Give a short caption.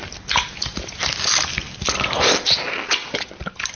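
Close-miked wet mouth sounds of eating orange: irregular biting, chewing and smacking clicks.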